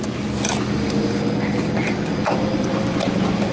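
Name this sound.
ratchet wrench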